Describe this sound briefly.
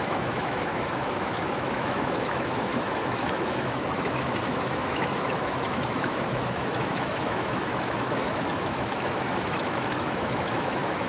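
Shallow rocky stream running over small rapids, a steady rush of water.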